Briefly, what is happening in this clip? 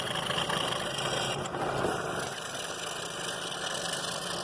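Scroll saw running steadily, its fine blade cutting fretwork through thin walnut, with a low motor hum under the scraping of the blade.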